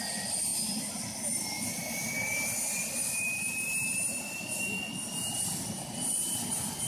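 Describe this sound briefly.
Helicopter turbine engine spooling up during start: a high whine rising steadily in pitch over a steady rumble, as the main rotor turns slowly.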